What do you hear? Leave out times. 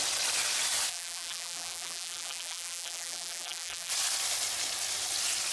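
Chicken karahi masala with freshly added yogurt sizzling steadily in a non-stick pan while a wooden spatula stirs it.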